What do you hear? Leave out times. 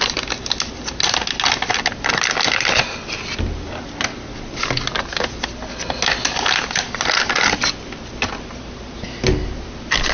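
Handling noise from unpacking small silicone remote covers: plastic bags rustling and the covers clicking and tapping as they are set down on a tool chest top, in irregular clusters, with a few dull thumps.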